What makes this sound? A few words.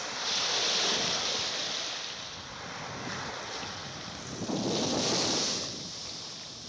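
ocean waves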